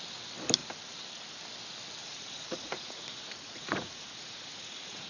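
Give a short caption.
Steady fizzing of calcite dissolving in diluted muriatic acid, with gas bubbles bursting at the surface, the sign that the rock holds calcite. A few short knocks and splashes come as a stick pokes and turns the rocks in a plastic pan.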